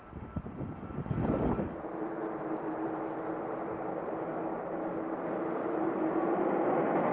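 Airbus A380 jet engines as a low, gusty rumble while it climbs away. About one and a half seconds in this cuts to an Avro Vulcan taking off at full power: its four Olympus turbojets run as a dense rushing noise with a steady howling tone on top, growing louder toward the end.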